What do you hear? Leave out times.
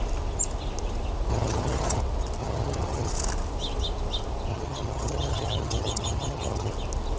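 House sparrows at a seed feeder giving short, scattered chirps, with a few brief wing flutters as birds land and fly off, over a steady low rumble.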